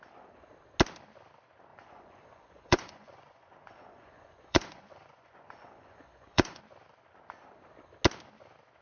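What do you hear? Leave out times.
Slow aimed semi-automatic fire from an M16-family 5.56 mm carbine.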